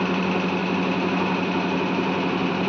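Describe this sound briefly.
A steady machine hum at one constant pitch, with no change in speed or level.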